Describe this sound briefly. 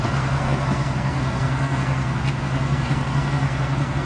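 An engine idling steadily, a deep, even hum with no change in speed.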